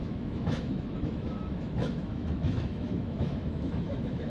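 Kathgodam Shatabdi Express coach rolling out of a station: a steady rumble with irregular sharp clacks of the wheels over rail joints.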